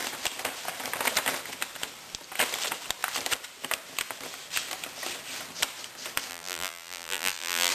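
Wrapping paper on a present crinkling and crackling in irregular bursts as a Bengal cat paws and scratches at it.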